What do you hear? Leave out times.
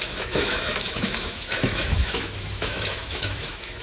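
Footsteps on stairs littered with debris: a quick, irregular run of steps and gritty scuffs.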